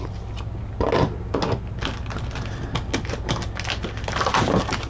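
Small plastic ink pad cases and other craft supplies being handled and set down on a cutting mat, making light clicks and taps. There is one sharper knock about a second in and a quick cluster of taps near the end.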